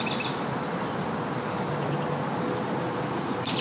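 A small bird chirping outdoors: a quick run of high chirps just after the start and another short burst just before the end, over faint background noise.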